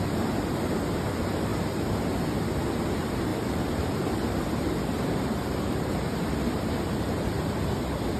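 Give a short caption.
The River Lyd's small waterfall pouring into a churning pool in a narrow rock chasm: a loud, steady rush of falling water.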